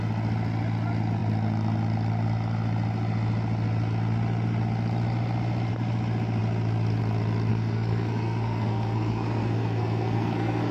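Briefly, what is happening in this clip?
Mahindra Arjun Novo 605 tractor's four-cylinder diesel engine running steadily while pulling a trolley loaded with sand, with a backhoe loader's diesel engine running as well.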